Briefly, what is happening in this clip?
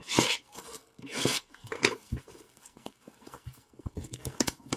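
Sealed Panini Immaculate Soccer hobby boxes being handled, slid and set down on a tabletop mat by hand: irregular knocks, thuds and scraping.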